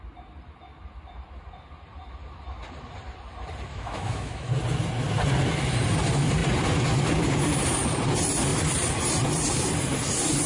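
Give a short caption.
JR East E257 series 5500 electric multiple unit passing close by at speed.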